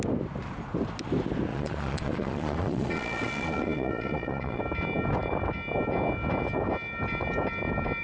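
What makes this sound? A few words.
train horn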